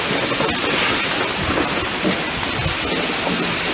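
Steady rushing of water, with a great white pelican's wingbeats heard only faintly as a few soft low thuds under it.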